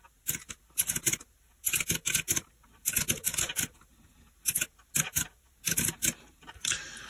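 Keys of a desktop calculator with round, typewriter-style keycaps clicking in quick runs of presses with short pauses between, as a column of figures is punched in and added up.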